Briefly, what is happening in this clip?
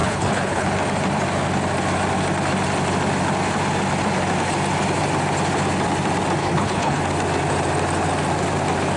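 Crawler bulldozer working: its diesel engine runs steadily under load as it pushes soil.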